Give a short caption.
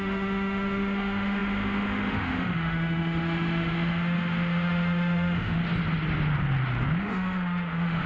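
Mk1 VW Golf race car's four-cylinder engine heard from inside the cabin, pulling hard at high revs.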